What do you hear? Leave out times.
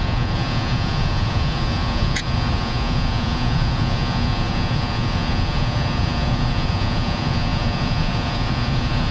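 A boat's engine running steadily under way, mixed with wind and water noise.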